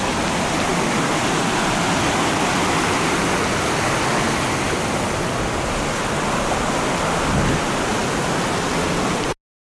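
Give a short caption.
Rushing stream cascading over rocks, a steady full rush of water.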